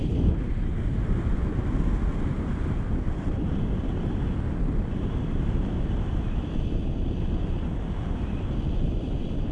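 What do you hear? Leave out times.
Wind from a paraglider's flight rushing over an action camera's microphone.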